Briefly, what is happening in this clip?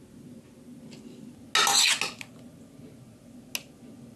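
Light taps and clinks of a stainless steel bowl and dishes while vegetable filling is handled by hand.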